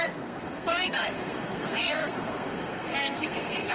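A woman speaking in short phrases over a steady, loud rush of wind on the microphone and breaking surf.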